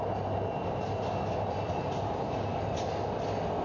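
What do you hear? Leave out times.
Hanoi Metro Line 2A electric train running at steady speed on its elevated track, heard from inside the car.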